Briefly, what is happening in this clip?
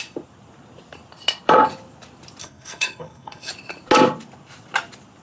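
Wooden boards and slabs being moved and set down on a concrete floor: a string of separate wooden knocks and clatters.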